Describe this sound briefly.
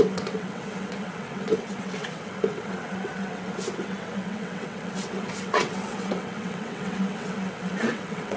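Scattered small metallic clicks and knocks as hands work the fuel sediment bowl and valve on an International Harvester 300 Utility tractor, over a steady low hum.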